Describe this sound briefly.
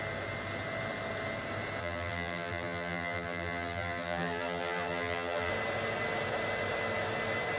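Countertop blender motor starting abruptly and running at high speed, blending ice cubes and fruit chunks into a smoothie.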